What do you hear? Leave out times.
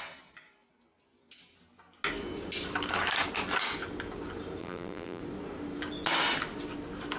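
ER2 CO2 pump-action paintball pistol firing repeatedly, each shot a sharp pop, with smaller clacks between shots as the pump is pulled back and pushed forward to chamber the next ball.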